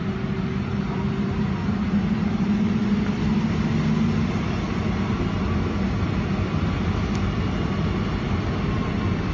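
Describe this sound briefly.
Inside the cabin of a Boeing 757-200 taxiing, its turbofan engines run at idle as a steady drone with a constant hum.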